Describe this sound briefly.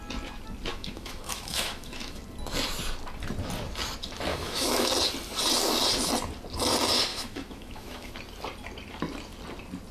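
Close-up eating sounds of chapagetti black-bean noodles and side dishes: chewing, crunching and small clicks.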